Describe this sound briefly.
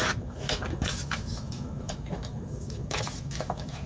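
Paper being cut on a Fiskars paper trimmer and handled on a tabletop: scattered sharp clicks and taps with short rustling slides of paper.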